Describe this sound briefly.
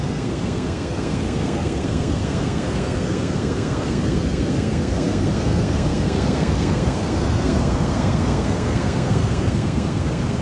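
Sea waves breaking on a beach.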